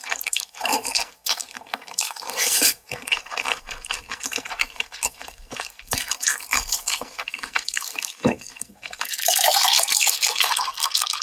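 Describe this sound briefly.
Close-miked wet mouth sounds of eating spicy tteokbokki with thick Chinese glass noodles: irregular sticky chewing, lip smacks and slurps.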